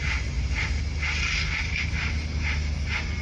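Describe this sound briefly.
Hornby OO gauge Rocket model's DCC sound decoder playing steam exhaust chuffs in an even rhythm over a low hum.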